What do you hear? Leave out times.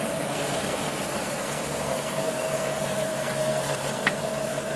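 Kubota L5018 tractor's diesel engine running under load as its rotary tiller churns through dry ground.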